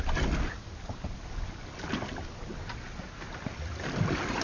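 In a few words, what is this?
wind and water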